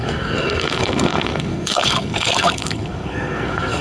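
Water splashing and sloshing in short irregular bursts, the loudest about two seconds in, with scattered small clicks.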